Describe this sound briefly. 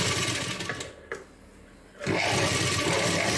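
Sewing machine stitching in two runs.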